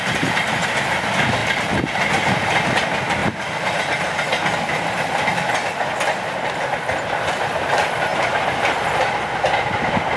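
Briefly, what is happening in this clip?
Goods train hauled by the GWR Hall class 4-6-0 steam locomotive 4953 Pitchford Hall passing, its wagons' wheels clattering over the rail joints.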